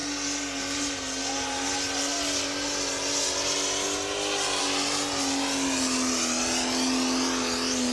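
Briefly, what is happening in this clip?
Competition pulling tractor's engine running flat out at a high, almost steady pitch while it hauls the weight-transfer sled. It runs full and clean, with no misfire.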